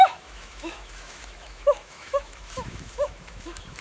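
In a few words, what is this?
animal call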